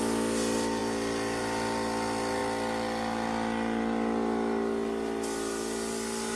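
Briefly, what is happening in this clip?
Gravity-feed paint spray gun hissing steadily as it sprays paint.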